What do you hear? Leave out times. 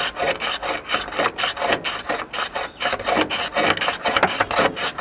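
A block of ice rubbed back and forth by hand over the blade of a wooden ice-shaving board, shaving it into flakes.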